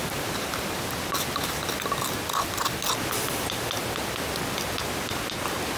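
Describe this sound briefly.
Metal spoon and wooden pestle tapping and scraping in a wooden mortar of crushed dried chili and salt.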